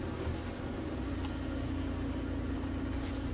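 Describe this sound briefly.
Volvo Olympian double-decker bus heard from inside the upper deck while on the move: the diesel engine runs without a break, its note rising and falling repeatedly, over a dense low rumble.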